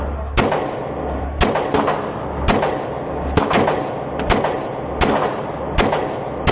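Glock pistol fired at a steady pace, about eight shots roughly a second apart, each crack followed by a short echo off the walls of an indoor range.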